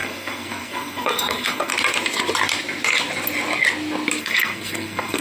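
A steel spoon clinking and scraping against a bowl as thick yogurt is stirred. A quick run of sharp clicks and knocks begins about a second in.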